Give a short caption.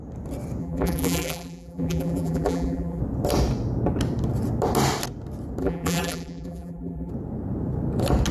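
Punch-down tool snapping Cat6 wire cores into the insulation-displacement slots of an RJ45 keystone jack, its blade trimming each off-cut.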